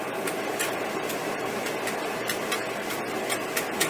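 Plastic spatula scraping dried egg off a food dehydrator's mesh tray, the crisp egg flakes cracking and clicking irregularly, several ticks a second, over a steady low hum.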